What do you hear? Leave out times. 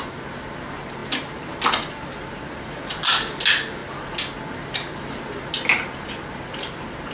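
Snow crab legs being cracked and snapped apart by hand. About a dozen sharp shell cracks come at irregular intervals.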